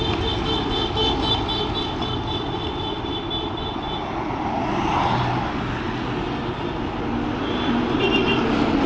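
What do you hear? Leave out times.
Road traffic passing on a busy city street, engines and tyres making a steady loud noise.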